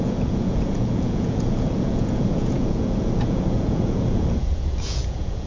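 Airbus A380 in flight heard from inside the cabin: a steady rush of airflow and engine noise that eases about four and a half seconds in, followed by a short high hiss.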